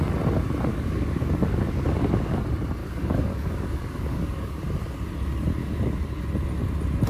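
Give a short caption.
A motor vehicle on the move: steady low engine and road rumble, with wind buffeting the microphone.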